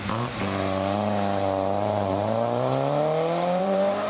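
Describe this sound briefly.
Rally car engines revving hard through the gears as the cars pass at stage speed, the pitch climbing and dropping again and again.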